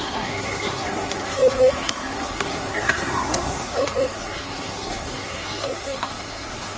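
Birds calling: a low two-note call repeats about every two seconds, with scattered higher chirps and short whistles between.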